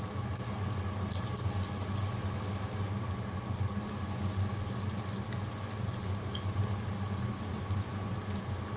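Breaded chicken pieces deep-frying in hot oil, sizzling with a dense crackle and a few sharp pops in the first second and a half, then thinning to scattered crackles. A steady low hum runs underneath.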